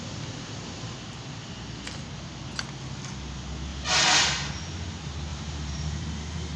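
A short vehicle horn toot lasting about half a second, a little past the middle. It sounds over steady background hiss and a low rumble like passing traffic.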